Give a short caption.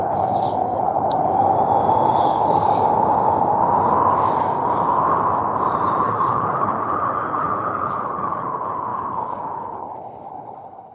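Storm wind blowing steadily, with a slowly rising and falling whistle-like pitch.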